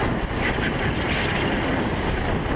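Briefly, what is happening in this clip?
Racing kart's engine running at speed, recorded by a camera mounted on the kart, with wind rushing over the microphone; steady and loud throughout.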